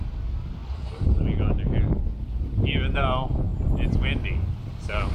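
Strong wind buffeting the camera's microphone: a loud, uneven low rumble, with short bits of a man's speech in between.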